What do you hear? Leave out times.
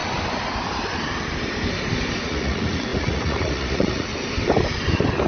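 Wind rumbling on a phone microphone outdoors.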